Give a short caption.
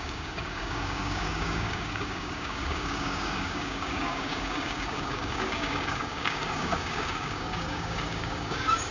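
Steady engine and machinery noise from a construction site, with a couple of short sharp knocks.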